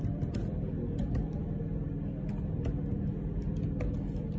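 Slow, irregular keystrokes on a computer keyboard, single clicks spaced about half a second to a second apart, over a steady low hum.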